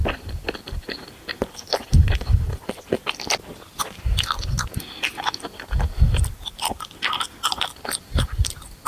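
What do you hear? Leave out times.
Close-miked chewing of a soft gummy candy.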